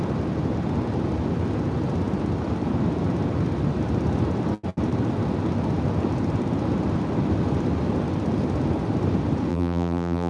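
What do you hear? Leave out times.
Steady road and engine noise inside a car cabin cruising at highway speed, a low even rumble.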